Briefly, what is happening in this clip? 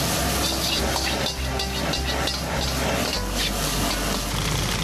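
Rice frying in a wok, sizzling, with a metal ladle scraping and knocking against the wok many times as it is stirred and tossed.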